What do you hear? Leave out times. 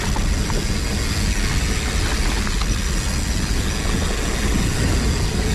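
Mountain bike coasting down a dirt forest trail: the rear hub's freewheel ratchets, over the rattle of the bike and tyres on the ground and wind buffeting the microphone.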